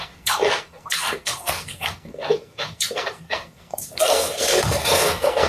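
Close-up eating mouth sounds from someone biting and sucking on a large frozen treat: many short wet crackles and clicks. About halfway through comes a longer, denser stretch of slurping and crunching.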